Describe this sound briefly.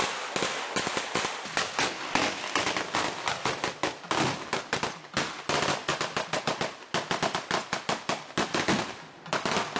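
A long string of firecrackers going off, a rapid crackle of many sharp bangs.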